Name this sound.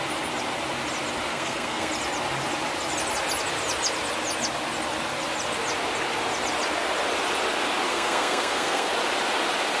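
rain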